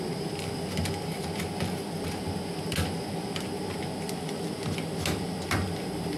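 Light plastic clicks and knocks as a front-loading washing machine's door lock assembly is handled and pushed into place in the door opening, with three sharper clicks through the middle and later part.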